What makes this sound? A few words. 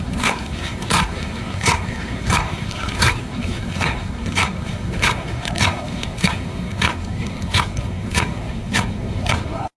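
knife chopping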